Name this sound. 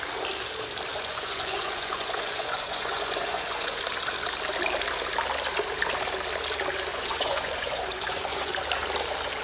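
water spout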